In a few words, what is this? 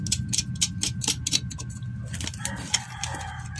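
nut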